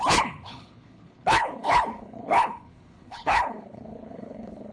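Poodle giving about five short, sharp barks in the first four seconds, followed by a long, lower, steady sound.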